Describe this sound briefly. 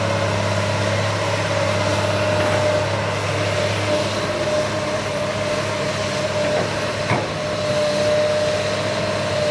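Komatsu PC300LC excavator's diesel engine running steadily as the machine digs, with a steady higher whine above the engine note.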